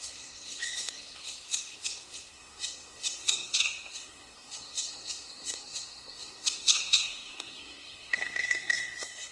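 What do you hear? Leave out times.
Black woodpecker nestlings begging from the nest hole.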